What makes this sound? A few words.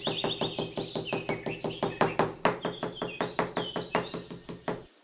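small motor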